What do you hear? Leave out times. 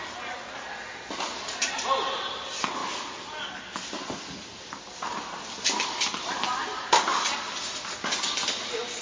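Voices talking in an echoing indoor tennis hall.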